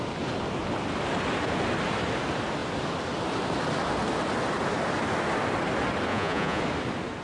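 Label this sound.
wind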